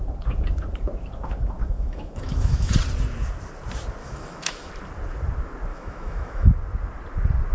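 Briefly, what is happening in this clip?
Wind gusting on the microphone on an open boat deck.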